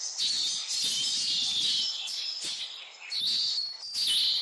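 Birds chirping and calling, a run of short high notes with a few falling whistles.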